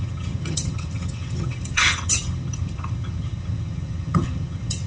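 Light clinks and scrapes of a silicone spatula against a glass bowl as wet rinsed millet is scraped into a stainless-steel saucepan. The sharpest clink comes about one and a half seconds in, with a dull knock about four seconds in.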